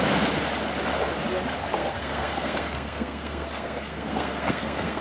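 Water splashing and churning as an Asian elephant and its calf wade into a river, loudest at first and easing off.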